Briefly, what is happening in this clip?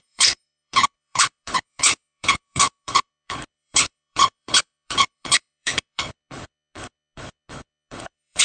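Squeaky dog toy squeaked over and over by a miniature schnauzer puppy chewing on it.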